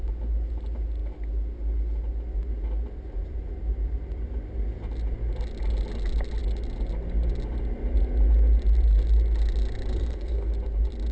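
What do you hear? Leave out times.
A 4x4's engine and drivetrain heard from inside the cabin while driving over soft sand dunes: a heavy low rumble with the engine note going up and down.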